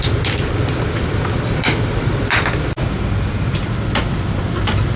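Sparse light metallic clinks and knocks from hands and tools working at a Harley-Davidson's primary chain and compensator, where a wood block is wedged in the chain and a breaker bar sits on the compensator nut, over a steady low hum.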